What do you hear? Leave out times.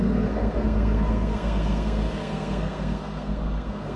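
Road traffic passing on a highway, heard through a parked car's open door.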